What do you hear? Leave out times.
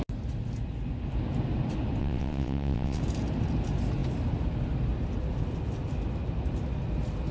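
Steady low rumble of a moving vehicle heard from inside.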